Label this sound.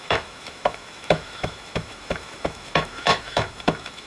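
ink pad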